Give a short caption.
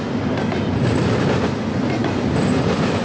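A CSX double-stack container train's well cars rolling past: a steady rumble and rattle of steel wheels on rail, with regularly repeating wheel clicks over the rail joints.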